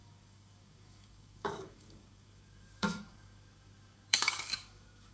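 Metal spoon and dishes clinking and knocking against a bowl and an aluminium cooking pot: a couple of single clinks, then a louder run of knocks and clatter in the second half.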